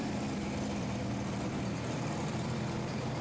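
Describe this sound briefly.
Several supercar engines rumbling at low revs as the cars creep past in a line.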